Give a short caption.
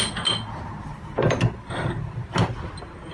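Flat steel plates being set down and shifted on the jaws of a cast-iron Record bench vice: a few sharp, ringing metal clinks and knocks.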